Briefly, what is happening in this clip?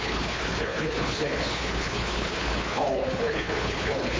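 Men's voices talking, faint and indistinct, over a steady hiss and a low hum.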